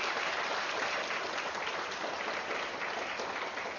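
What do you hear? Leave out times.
Audience applauding.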